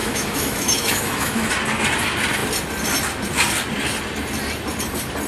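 Bangladesh Railway intercity passenger coaches rolling past close by, their wheels clattering and clinking over the rail joints as a steady rumble.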